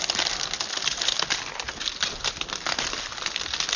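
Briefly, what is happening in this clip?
Dry dead tree branches crackling and snapping as a cow and a horse crash through brush.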